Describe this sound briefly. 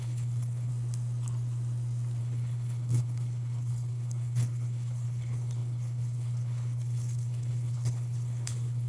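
Flux-cored lead-free solder crackling and sizzling as it melts against the soldering iron tip.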